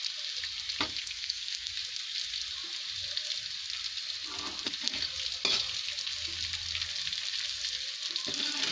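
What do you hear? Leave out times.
Pieces of gond (edible gum) frying in hot ghee in a kadhai, puffing up as they cook: a steady sizzle with frequent crackling pops.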